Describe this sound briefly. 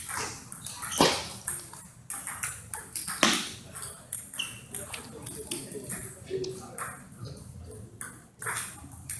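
Table tennis rallies: the ball clicks sharply off the paddles and the tabletop in quick back-and-forth exchanges, with short breaks between points.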